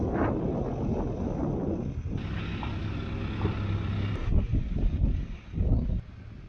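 Wind buffeting the microphone in gusts, with a tractor engine running low underneath.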